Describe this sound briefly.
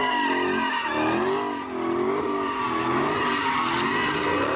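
A car doing donuts: rear tyres squealing continuously as they spin on the pavement.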